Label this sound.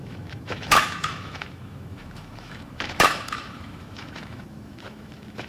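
softball bat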